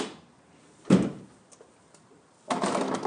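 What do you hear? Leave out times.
2003 Nissan Frontier tailgate being opened with its new handle: two sharp latch clacks.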